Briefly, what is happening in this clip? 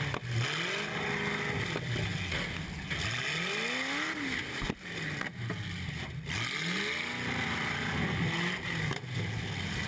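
Demolition derby car's engine revving up and falling back again and again, heard from inside the car, with sharp bangs of impacts now and then.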